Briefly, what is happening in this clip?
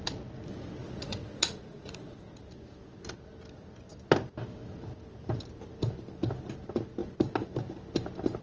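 Scattered clicks and clatter of small screws and a screwdriver on the cast aluminium housings of diesel engine control units being unscrewed and opened by hand, with a few short scrapes of metal on metal as a cover is worked loose.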